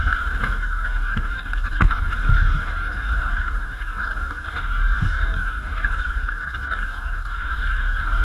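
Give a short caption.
A stand-up paddleboard being paddled: paddle strokes in the water, with a low rumble of water and wind against the board-mounted camera and a few sharp knocks.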